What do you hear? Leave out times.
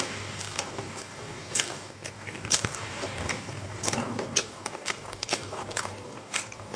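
Close-miked chewing of a mouthful of rice and curry: wet mouth clicks, smacks and small crunches coming irregularly, over a steady low hum.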